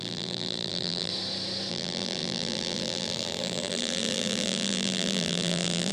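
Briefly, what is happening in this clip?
Turbocharged diesel pulling tractor making a run down the track.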